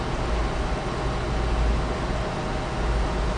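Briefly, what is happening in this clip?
Steady, loud background noise with a deep low rumble and an even hiss, like a running fan or air-handling unit, with no distinct clicks or knocks.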